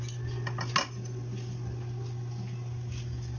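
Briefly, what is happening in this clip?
A spatula repeatedly clinks and scrapes against a wok as bihon rice noodle blocks are pressed into simmering broth, over a steady low hum.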